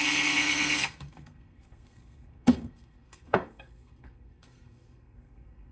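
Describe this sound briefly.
Cordless hand drill boring a finger hole into a bowling ball, the motor running under load.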